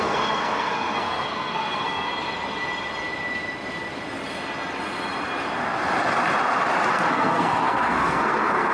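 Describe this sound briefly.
Train made up of a Class 67 diesel-electric locomotive hauling a ScotRail Class 385 unit, rolling slowly past on the rails.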